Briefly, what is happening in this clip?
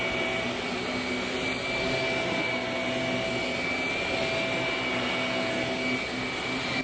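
Shark Navigator upright vacuum cleaner running on carpet: a steady motor hum with a constant high whine.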